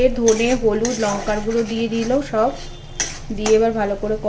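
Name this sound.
frying pan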